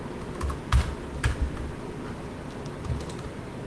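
A few sharp clicks of computer keyboard keys being pressed, the loudest about a second in and another half a second later, with fainter taps later on.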